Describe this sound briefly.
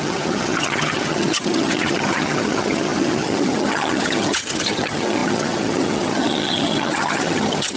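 Steady rush of flowing river water, with short splashes now and then from a person wading and swimming in it.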